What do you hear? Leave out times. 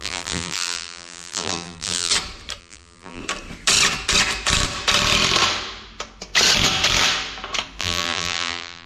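Hand tools working on metal engine parts: a ratchet wrench clicking in short runs, with metal clattering.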